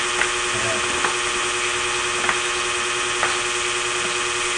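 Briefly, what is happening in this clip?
Steady electrical hum, with a few faint soft clicks as plastic PVC fittings and tubing are handled and pushed together.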